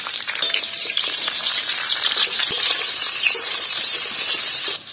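Pieces of green bell pepper sizzling in hot oil in a kadai while a metal spatula stirs and scrapes them, a loud steady hiss with small scraping clicks. The sizzle drops off abruptly about four and a half seconds in.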